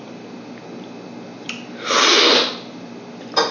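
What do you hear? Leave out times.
Coffee being slurped hard from a cupping spoon.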